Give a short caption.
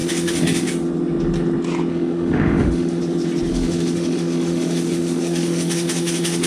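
Black pepper shaken from a shaker onto raw fish fillets.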